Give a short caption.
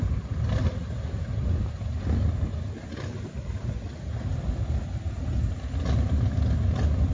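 Many cruiser and touring motorcycles running together in a deep, low rumble. The sound swells and dips as riders rev their engines.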